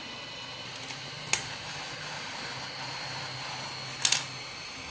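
Hot air rework gun blowing with a steady hiss and a faint whine while it heats the solder joints, broken by a sharp click about one and a half seconds in and a quick double click near the end.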